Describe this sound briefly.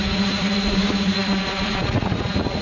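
Multirotor drone's electric motors and propellers running: a loud, steady hum with a high whine.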